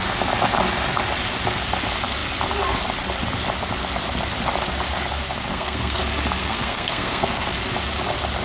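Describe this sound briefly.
Water boiling hard in a large stainless steel stockpot with chicken pieces in it, a steady bubbling.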